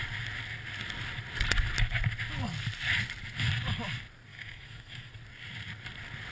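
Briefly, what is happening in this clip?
Skis hissing through deep powder snow in swelling surges, with a few sharp knocks.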